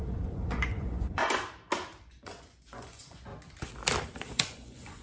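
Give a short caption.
Kitchen handling sounds: a metal fork clinking against a plastic food container in a run of sharp clicks.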